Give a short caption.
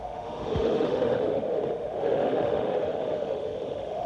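Film storm effect: heavy rain rushing in swelling waves.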